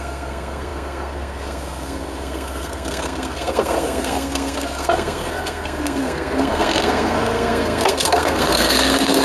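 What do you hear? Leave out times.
Jeep engines running at low revs with a steady low rumble, under faint distant voices.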